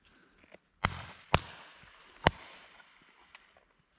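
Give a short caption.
A string of shotgun shots, about seven, fired at pigeons flying over.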